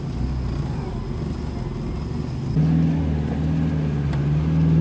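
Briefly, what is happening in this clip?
Off-road 4x4's engine running.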